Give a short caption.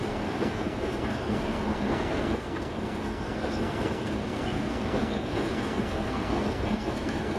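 Union Pacific freight train of covered hopper cars rolling over a steel truss bridge: the wheels and cars make a loud, steady rumble, with a steady low hum underneath it.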